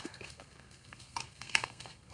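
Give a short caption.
Plastic packaging crinkling and rustling as it is handled.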